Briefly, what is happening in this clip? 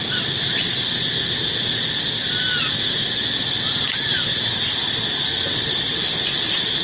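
Steady high-pitched drone of forest insects.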